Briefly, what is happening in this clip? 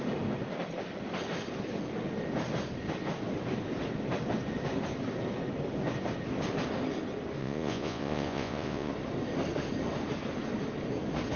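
JR Freight EF210 electric locomotive and a long train of container wagons passing through a station without stopping: a steady loud rumble of wheels on rail with a rhythmic clickety-clack as the wagons cross the rail joints.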